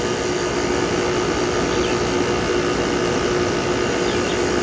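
A 2001 General Electric Quiet Aire window air conditioner running steadily, its LG Hero compressor humming and its fan pushing air. The compressor has quieted down after several minutes of running, following a long time sitting unused.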